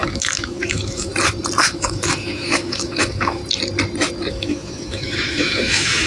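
Close-up chewing of a mouthful of food: a run of faint, irregular crunches and mouth clicks. About six seconds in there is a brief soft rustle.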